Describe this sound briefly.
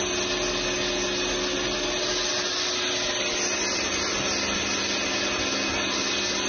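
Pressure washer running steadily with a constant motor hum, its water jet hissing onto stone floor tiles as it rinses off foamy cleaning product.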